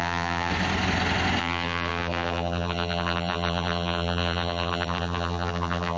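Large farm tractor's diesel engine idling steadily close by, a constant low hum.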